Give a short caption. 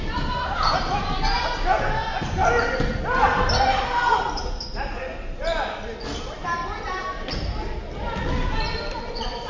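Basketball bouncing and being dribbled on a hardwood gym floor during play, over indistinct voices of players and spectators in the gymnasium.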